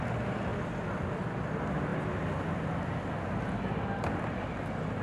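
Outdoor crowd ambience: indistinct background voices over a steady low rumble, with one short sharp click about four seconds in.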